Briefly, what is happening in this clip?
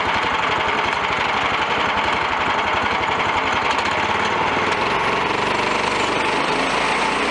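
Portable band sawmill cutting a log: its small gas engine runs steadily under load while the blade saws through the wood.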